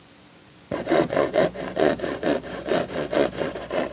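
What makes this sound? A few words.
scraping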